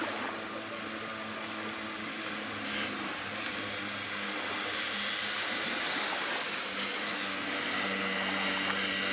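A distant engine droning steadily, with a rushing hiss that grows louder from about three and a half seconds in.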